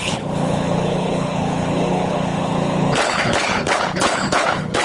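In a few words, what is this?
gunfire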